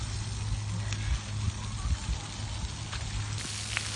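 Splash pad water jets spraying onto wet concrete, a steady hiss, with a few low rumbles.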